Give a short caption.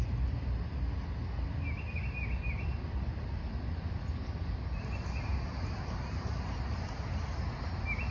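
Outdoor ambience: a steady low rumble.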